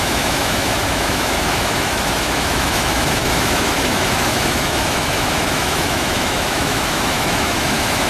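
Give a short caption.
Steady rushing of water from wide river rapids, an even noise with no breaks.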